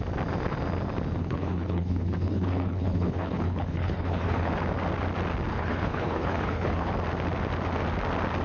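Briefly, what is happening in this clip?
DJI F550 hexacopter's six electric motors and propellers buzzing steadily in flight, heard from a camera on the craft, the hum shifting a little in pitch as the throttle changes, with rushing propeller wash and wind on the microphone.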